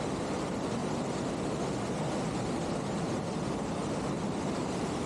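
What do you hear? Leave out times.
Whitewater mountain creek rushing over rocks close by.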